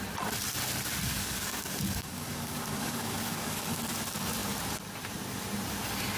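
Oiled whole-wheat paratha sizzling on a hot flat nonstick tawa: a steady frying hiss that grows a little louder near the end, with a few sharp clicks of the spoon and spatula against the pan.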